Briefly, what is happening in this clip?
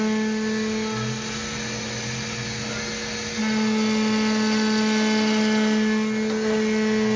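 CNC router milling 1/8-inch 5052 aluminium sheet with a 1/4-inch bit.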